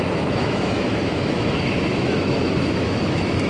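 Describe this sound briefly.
Steady hubbub of a busy railway station platform under a large glass-and-steel train shed: the mixed noise of passing travellers and their rolling suitcases, with no single sound standing out. A faint steady high-pitched tone runs under it.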